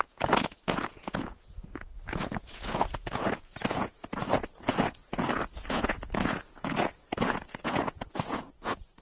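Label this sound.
footsteps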